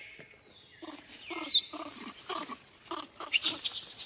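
Young pig-tailed macaques calling: a run of short, pitched calls about two a second, with a couple of high squeaky cries among them.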